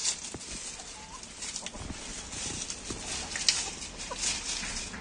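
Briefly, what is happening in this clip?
Lohmann Brown hens rustling and scratching through shrubs and leaf litter, with a few short soft clucks and scattered sharp clicks.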